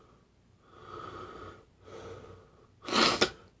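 A man breathing heavily through his mouth against the burn of a Carolina Reaper pepper. There are three breaths; the last, near the end, is a short, sharp blow of air and the loudest.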